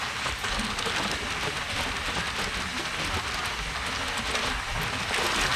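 Steady rush of wind and wheel noise from an Indian Railways express train running at full speed, heard through an open carriage window. About five seconds in it grows louder as a container freight train passes close alongside.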